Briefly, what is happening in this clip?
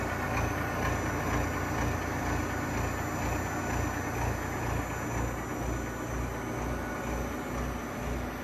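YK3180 CNC gear hobbing machine cutting a gear: a steady mechanical running sound with a regular low throb and a few thin high tones.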